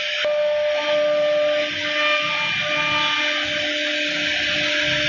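CNC router spindle running with a steady high whine while its router bit carves grooves into a wooden panel, with a continuous hiss of cutting. There is a brief break in the sound about half a second in.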